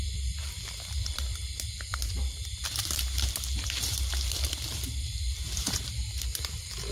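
Dry plant material being crinkled and torn, with scattered sharp crackles and a dense cluster of them about two and a half seconds in.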